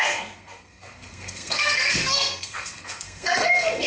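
Wobble Wag Giggle Ball's internal noise tubes giggling as the ball rolls: several short warbling bursts that rise and fall in pitch, at the start, about halfway and again near the end.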